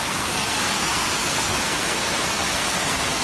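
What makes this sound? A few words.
rushing water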